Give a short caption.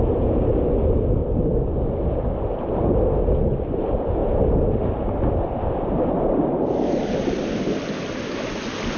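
Rushing whitewater of a river rapid heard from a kayak.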